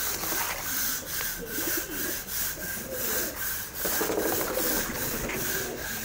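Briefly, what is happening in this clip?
Domestic pigeons cooing now and then, over frequent short scratchy rubbing noises.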